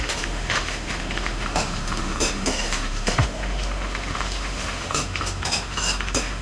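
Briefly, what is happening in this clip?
Dried anchovies sizzling and frying in hot oil in a metal wok, being toasted crisp, while a metal spatula stirs them with frequent scraping clicks against the pan.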